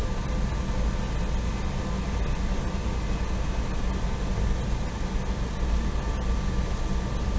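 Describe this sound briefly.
Steady low running rumble of a Stadler KISS double-deck electric train, heard inside the passenger saloon, with a faint steady whine above it.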